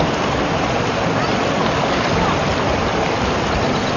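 Steady rushing of a shallow river running over stones.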